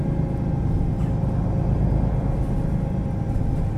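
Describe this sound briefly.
Diesel engine and ZF EcoLife automatic gearbox of a MAN Lion's City G articulated bus running under way, with a steady low rumble and engine pitch rising and falling as it speeds up and changes gear.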